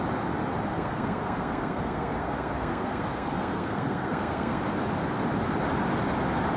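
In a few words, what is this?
surf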